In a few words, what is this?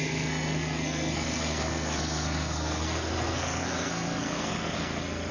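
diesel locomotive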